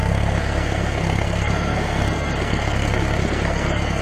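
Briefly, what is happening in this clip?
Engine and exhaust of a vehicle towing a trailer of soil, running steadily at low speed.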